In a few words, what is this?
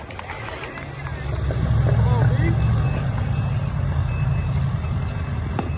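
vehicle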